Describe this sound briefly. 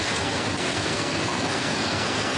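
Double-stack intermodal freight cars rolling past: steady noise of steel wheels running on the rails, without a break.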